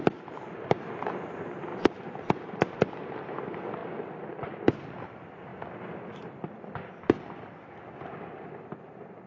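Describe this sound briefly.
Fireworks display: sharp bangs at irregular intervals, several close together at times, over a continuous noisy background.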